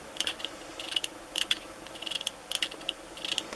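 Light clicking and tapping from a small 3D-printed resin model of a KingSong S18 electric unicycle being handled, its parts knocking together in little clusters of clicks about twice a second.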